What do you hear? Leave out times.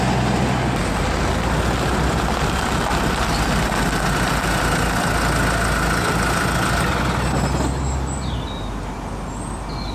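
A motor vehicle's engine running with road and traffic noise, its low hum shifting in pitch, in several clips joined with abrupt cuts.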